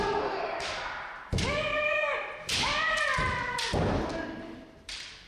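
Naginata and kendo practitioners sparring: a series of sharp strikes and stamps on the wooden floor, several joined by long, loud kiai shouts that ring on in a large, reverberant wooden hall.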